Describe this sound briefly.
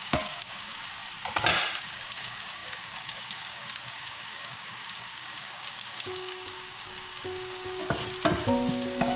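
Oil sizzling steadily as minced ginger, garlic and spring onion sauté in a nonstick frying pan, with a spatula scraping and clicking against the pan.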